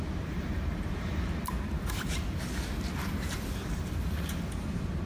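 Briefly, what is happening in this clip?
A steady low hum, with a few light clicks and taps as a small screw and the microscope mount of a YAG laser welding machine are handled.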